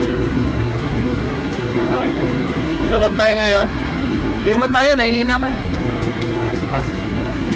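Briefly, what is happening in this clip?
Busy railway station noise.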